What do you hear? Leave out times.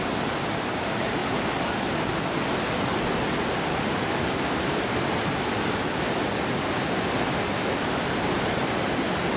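Whitewater rapids of a fast alpine river rushing steadily and loudly.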